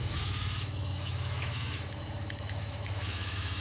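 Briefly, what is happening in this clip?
Small electric motors and gearboxes of a radio-controlled model excavator whirring steadily as it works its boom and bucket in sand.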